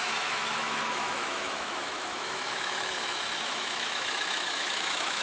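Diesel trucks passing close on a road: engine running and tyre noise, the low engine hum fading after about two seconds.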